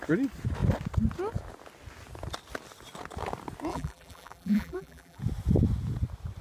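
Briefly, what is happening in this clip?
An Excalibur crossbow being cocked by hand with its front resting on the ground.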